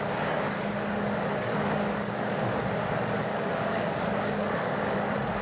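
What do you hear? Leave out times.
Loud, steady machinery drone with a low hum running through it, from ship and crane machinery while a container gantry crane works over the hold.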